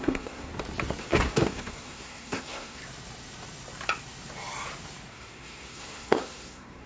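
Hands handling SATA cables inside a computer tower: rustling with scattered plastic clicks and knocks, the loudest a sharp click about six seconds in.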